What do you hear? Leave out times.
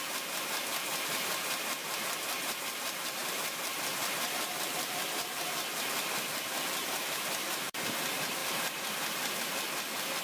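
Can body welding machine on a three-piece can production line running: a loud, steady machine clatter with dense, rapid ticking.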